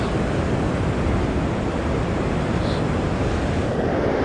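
Steady rush of surf breaking on a sandy beach, with wind buffeting the microphone.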